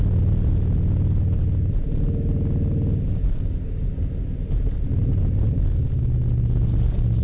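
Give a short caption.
1998 Subaru Legacy's 2.2-litre flat-four engine through unequal-length headers and a straight-pipe exhaust, heard loud from inside the cabin. It cruises.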